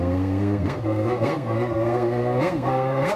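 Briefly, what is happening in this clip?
Yamaha XJ6's inline-four engine, heard from the rider's seat.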